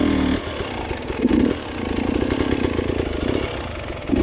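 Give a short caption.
Enduro dirt bike engine revving in short throttle bursts with brief drops off the gas.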